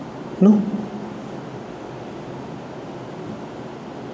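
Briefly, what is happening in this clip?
Pause in a man's speech into a table microphone.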